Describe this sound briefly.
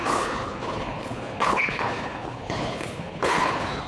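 Pickleball rally.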